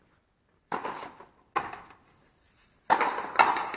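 Frontenis rally: the small rubber ball cracked by stringed rackets and slapping off the fronton's wall. Sharp hits ring off the walls, about four in all, the last ones loudest and closer together.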